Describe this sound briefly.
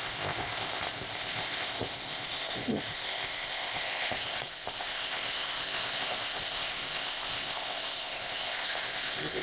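Whole trout frying in oil in a skillet over a campfire.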